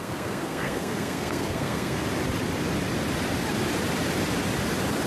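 Ocean surf washing up the beach: a steady rush of noise that slowly grows louder.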